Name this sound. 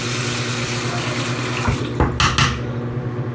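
sink tap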